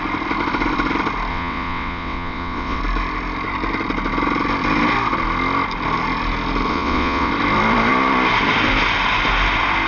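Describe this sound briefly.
Kawasaki KX500 two-stroke dirt bike engine running along a trail.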